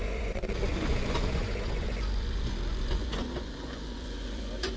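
Caterpillar 424B backhoe loader's diesel engine running steadily under the backhoe's digging, louder for a couple of seconds about half a second in, with a few short knocks.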